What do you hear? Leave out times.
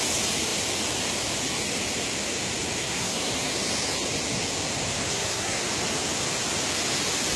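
Large, wide waterfall rushing: falling water making a steady, even noise that does not change.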